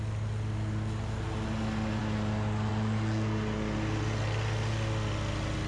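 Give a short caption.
Hustler zero-turn mower running at mowing speed, its engine holding a steady hum with the blades cutting grass.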